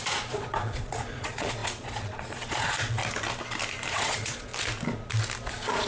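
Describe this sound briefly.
Foil wrapper of a trading card pack crinkling and crackling irregularly as it is handled and torn open.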